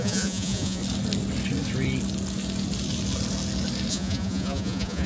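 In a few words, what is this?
grill sizzle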